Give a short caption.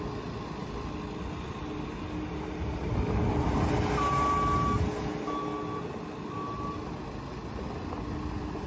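Case SR210 skid steer loader's 74 hp FPT diesel running steadily as the machine drives and turns, with three surges of engine and hydraulic noise as it is throttled up, the last the loudest.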